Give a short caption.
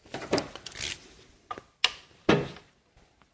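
Scattered light clicks and knocks of a socket and ratchet being handled and fitted at an engine's ignition coil, with short rubbing sounds.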